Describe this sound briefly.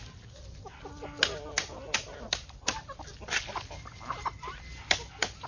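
Snail shells being cracked with a small metal tool against a log.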